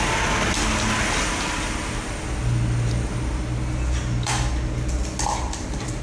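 A few sharp taps from a dog batting and mouthing a hollow plastic toy ball on a tiled floor, over a steady low hum.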